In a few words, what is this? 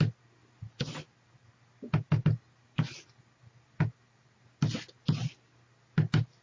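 painting tool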